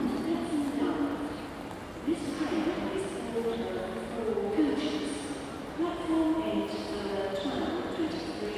Victoria Line, London, UK - Victoria Station, London.
Arrival and departure announcements at Victoria Station, London. Recorded on a Zoom H2n.
17 August 2017, 12:15